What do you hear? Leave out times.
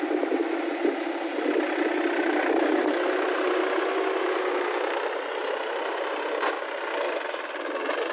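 Mahindra tractor's diesel engine running steadily while it pulls a puddler through flooded paddy mud on iron cage wheels.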